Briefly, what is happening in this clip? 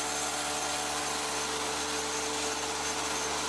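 1885 Ober copying lathe and belt-driven shop machinery running while turning a wooden axe handle: a steady mechanical hum with a rasping wood-cutting noise.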